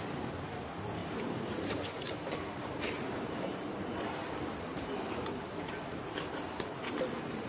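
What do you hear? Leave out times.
Insects making a continuous high-pitched, steady drone in the forest, with a few faint clicks and rustles scattered through it.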